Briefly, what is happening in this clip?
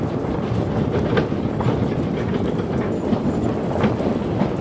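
A team of sled dogs running on a gravel trail, pulling a wheeled cart: a steady rumble and rattle of wheels rolling over gravel, mixed with the dogs' footfalls.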